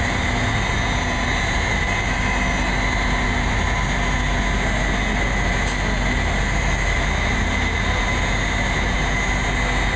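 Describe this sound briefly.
Steady machinery drone with a constant high whine, running evenly without rising or falling.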